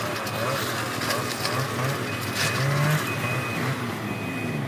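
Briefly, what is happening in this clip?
Ski-Doo snowmobile engine idling, a steady running sound whose pitch wavers, with short faint high tones repeating at uneven intervals.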